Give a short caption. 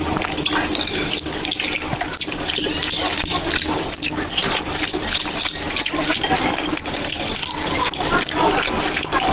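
Fingers squishing and mixing watery fermented rice (panta bhat) in a clay bowl, with small wet squelches and clicks, and mouth sounds of chewing by hand. A faint steady hum sits underneath.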